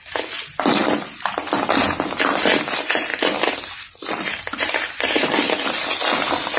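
Dry sand-cement lumps crumbled and rubbed between the fingers, with grit crackling and falling onto a cardboard sheet in a run of handfuls. There are brief lulls just after the start and about four seconds in.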